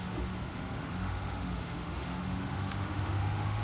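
A pickup truck's engine running as it drives slowly closer, a steady low hum that grows a little louder toward the end.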